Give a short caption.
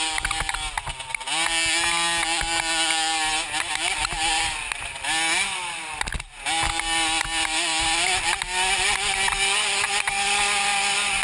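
Dirt bike engine revving hard on a motocross track, its pitch climbing and dropping again and again through throttle and gear changes.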